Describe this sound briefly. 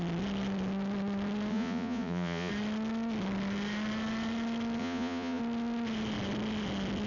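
A 125cc Maxter two-stroke shifter kart engine running hard at high revs, heard from onboard. Its pitch climbs in each gear and jumps sharply up or down at each gear change, again and again through the lap.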